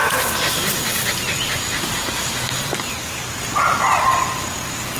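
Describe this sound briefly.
Rottweiler puppy giving a few short barks.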